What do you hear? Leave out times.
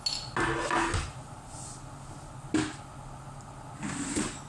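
Irregular knocks and clatters of dishes, pots and utensils being handled, several in quick succession.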